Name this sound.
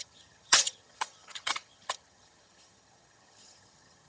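air rifle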